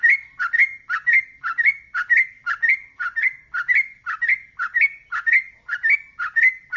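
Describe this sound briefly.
Yellow-vented bulbul (trucukan) singing in rapid-fire 'ropel' style.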